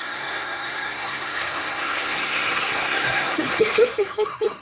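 Electric hand mixer running with whisk beaters in a stainless steel bowl of thick yeast dough, a steady motor whine that climbs slightly in pitch. Near the end a rapid run of short pulses, about five a second, comes in over it.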